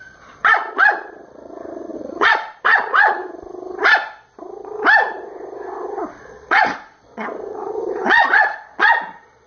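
Small dog barking in sharp bursts, often two in quick succession, with a low growl running between the barks: angry barking at a cordless drill.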